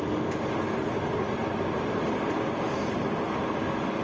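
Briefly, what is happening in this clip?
Bombardier 4200-series tram running, heard from inside the car as a steady rumble and rush of wheels on rail. Whining motor tones slide slowly up and down in pitch as it speeds up and slows.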